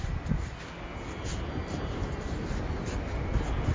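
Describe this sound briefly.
Steady outdoor rumble of wind and breaking surf on an open beach, with short hissy gusts throughout.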